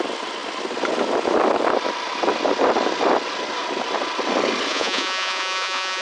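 Motorcycle engine running while riding, with wind rushing over the microphone in uneven gusts.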